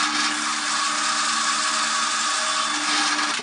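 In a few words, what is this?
power tools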